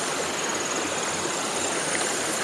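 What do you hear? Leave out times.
Steady rush of running water, like a stream.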